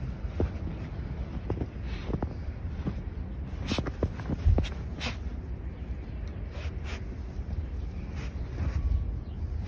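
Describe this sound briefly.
A dog moving through deep snow: scattered crunches and scuffs.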